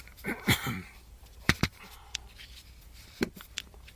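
Handling noise while working on attic wiring: a brief rustle near the start, then a few sharp clicks and taps of hands and tools on wires and fittings.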